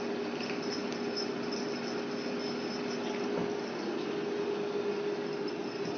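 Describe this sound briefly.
Steady low mechanical hum, such as a fan or air conditioner running in a small room.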